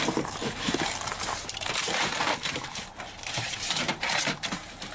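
Discarded computer gear being handled and shifted about: an irregular run of plastic and metal knocks, scrapes and crunching rustles.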